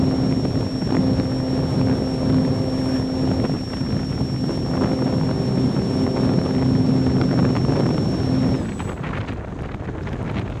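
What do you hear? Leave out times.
Electric motor and propeller of a ParkZone T-28 radio-controlled warbird in flight, heard from a wing-mounted camera: a steady high motor whine and propeller buzz with wind rushing over the microphone.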